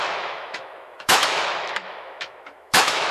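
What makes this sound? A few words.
pistol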